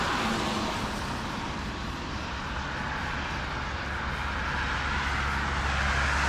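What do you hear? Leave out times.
Road traffic.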